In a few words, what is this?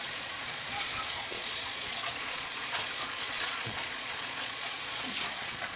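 water tap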